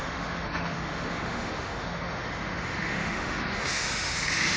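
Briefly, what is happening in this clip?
Vehicles of an oversized-load convoy, escort vans and the boat transporter, driving slowly past on a city street: engine hum over tyre and traffic noise.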